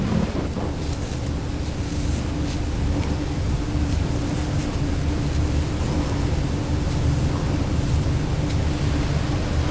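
Steady background hiss with a low, constant hum and rumble, with no distinct events.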